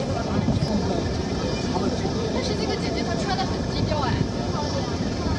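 Indistinct voices over steady background noise, too unclear to make out words.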